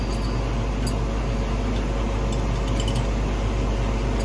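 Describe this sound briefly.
Chain binder being cranked loose on a combine's tie-down chain.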